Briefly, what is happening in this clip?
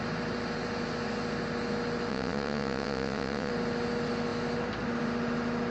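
Hydraulic excavator's diesel engine and hydraulics running steadily as a log grapple is worked.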